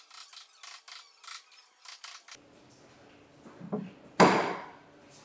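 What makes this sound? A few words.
angle grinder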